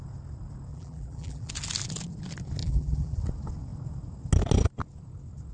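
Leather being handled and worked by hand, with crunching and scraping and a swishing rub about one and a half seconds in. A sharp double knock comes about two-thirds of the way through.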